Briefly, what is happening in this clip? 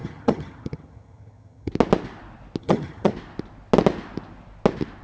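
Wolff Extrema multi-shot consumer firework firing.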